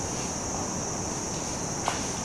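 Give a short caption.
Rainforest insect chorus, a steady high-pitched drone.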